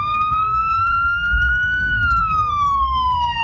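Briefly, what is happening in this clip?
A siren wailing.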